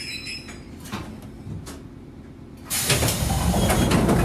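Passenger doors of the Wakayama Electric Railway's Tama Densha train car sliding open about three seconds in, a sudden loud rush of noise from the door mechanism. Before that the stopped train is quiet apart from a couple of faint clicks.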